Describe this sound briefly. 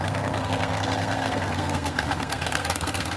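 Mud bog buggy's engine running steadily.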